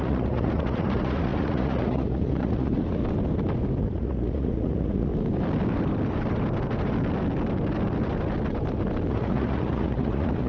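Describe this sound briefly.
Heavy wind buffeting on an outside-mounted camera on a Robinson R22 helicopter in flight.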